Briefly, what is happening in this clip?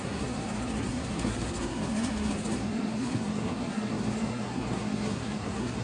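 Steady mechanical hum of a running motor, an even low drone that holds unchanged.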